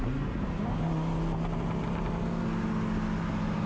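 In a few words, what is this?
car engine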